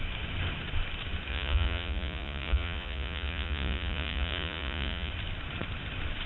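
Wind buffeting the microphone of a head-mounted camera while a kiteboard skims over choppy water, a steady rush of noise with two heavier low thumps about one and a half and two and a half seconds in.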